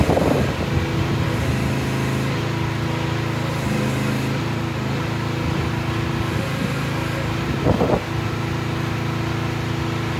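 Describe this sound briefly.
Vicsec VC13 mini excavator's 13.5 hp Briggs & Stratton engine running steadily under load as the machine tracks and works its arm, with occasional clunks.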